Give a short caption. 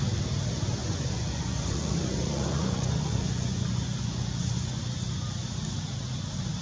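Steady outdoor background noise: a low rumble with an even hiss above it, starting abruptly.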